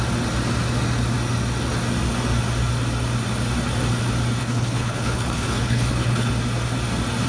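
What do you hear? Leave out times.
Light propeller aircraft's piston engine and propeller droning steadily in cruise, heard from inside the cabin.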